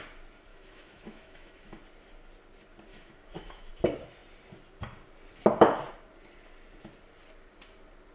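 Wooden rolling pin rolling and knocking on a countertop as bread dough is rolled flat, with a few scattered knocks and thuds, the loudest about five and a half seconds in.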